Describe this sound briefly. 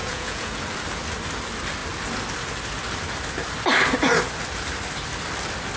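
Steady rain falling.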